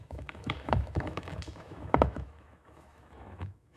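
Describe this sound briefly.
Pressed baking soda blocks being crushed and crumbled in the hands, in irregular runs of crunches and sharp crackles broken by short quieter pauses.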